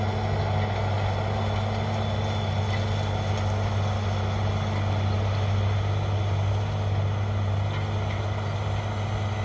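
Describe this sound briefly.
Case IH 9130 tractor's diesel engine running steadily under load while pulling a tillage implement across a field, a low, even drone heard from across the field.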